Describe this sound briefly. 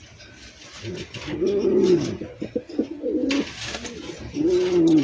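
Male domestic pigeon cooing.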